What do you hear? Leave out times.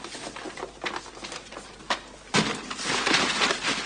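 Rummaging through a cardboard box of rubber plugs.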